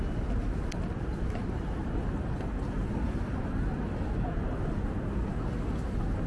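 City street ambience: a steady rumble of road traffic, with a single sharp click about half a second in.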